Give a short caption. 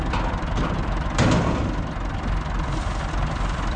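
Combine harvester running steadily, its engine and machinery making a continuous heavy mechanical rumble.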